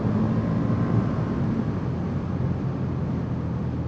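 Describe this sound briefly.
KTM 1290 Super Duke R's V-twin engine pulling hard through the gears.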